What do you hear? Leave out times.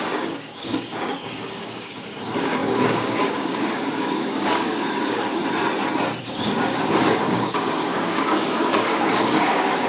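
Handheld gas torch burning with a steady rushing noise.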